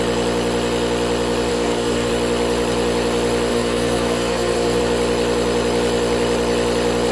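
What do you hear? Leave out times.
Cordless battery-powered SUP inflator pump running steadily, its motor and fan giving a loud, even drone with a strong hum.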